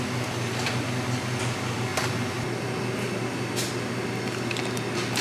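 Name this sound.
milkshake blender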